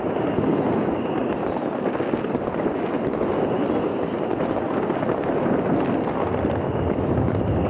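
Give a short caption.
Massed fireworks and firecrackers going off all at once in a dense, unbroken crackle and banging, with faint high whistles wavering over it.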